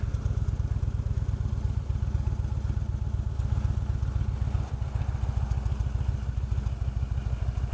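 Touring motorcycle engine running steadily at low road speed, heard from the rider's seat, as the bike slows in traffic behind a truck.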